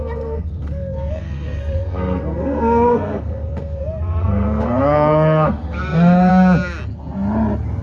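Cattle mooing: a string of overlapping calls, the two longest and loudest a little past the middle.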